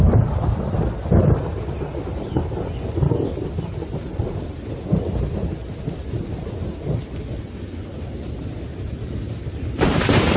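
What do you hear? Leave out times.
Thunderstorm ambience: steady rain with rolling thunder. It starts suddenly.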